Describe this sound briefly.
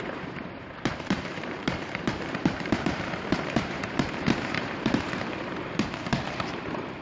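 Fireworks display.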